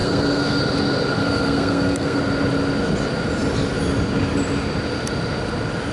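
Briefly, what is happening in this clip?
Melbourne E-class tram departing.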